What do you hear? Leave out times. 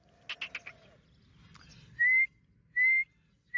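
Francolins calling.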